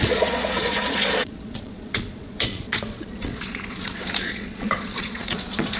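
Cooking oil pouring in a stream from a spouted box into a cast iron skillet for about two seconds, cut off suddenly. Then hands pressing and rubbing raw chicken pieces in a glass bowl of crumb coating, with soft scattered rustling and crackling.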